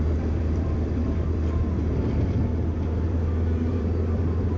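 Steady low rumble of a car driving along, heard from inside the cabin: road and engine noise.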